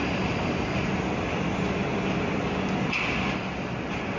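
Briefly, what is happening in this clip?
Volvo crawler excavator's diesel engine running steadily under hydraulic load as its telescopic dipper arm extends and lowers a clamshell grab. A few short high-pitched sounds rise above the engine.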